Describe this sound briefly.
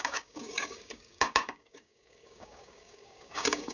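Steel ladle stirring and scraping thick frying masala in a metal pot, with irregular clicks and knocks of the ladle against the pot and a light sizzle.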